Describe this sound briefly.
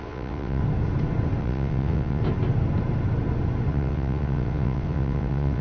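Steady low rumble of a car heard from inside its cabin while it sits in traffic.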